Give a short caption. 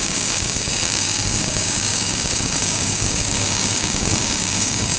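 Automatic MIG welding arc running steadily as it lays a root pass on steel pipe.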